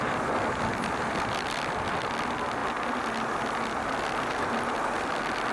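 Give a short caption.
City road traffic heard from a moving bicycle.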